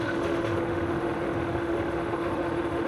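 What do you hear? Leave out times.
Metal lathe running, its chuck spinning a 2-inch hot-rolled steel bar: a steady machine hum with a constant tone.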